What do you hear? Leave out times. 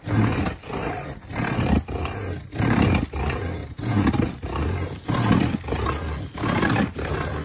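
Worm fiddling.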